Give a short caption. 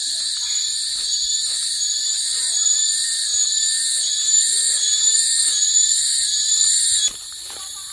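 A chorus of insects.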